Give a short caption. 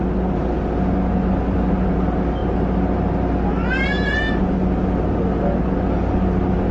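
Mexico City light-rail train running, heard from the driver's cab: a steady drive-motor hum and rolling rumble.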